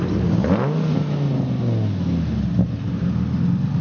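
Devon GTX's V10 engine revving up sharply about a second in, then easing off as the car pulls away at low speed.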